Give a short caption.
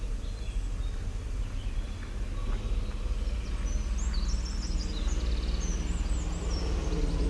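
Outdoor village ambience: small birds chirping repeatedly over a steady low rumble.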